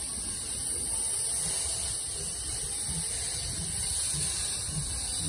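Steam hissing steadily as it vents beside a steam-hauled train moving slowly.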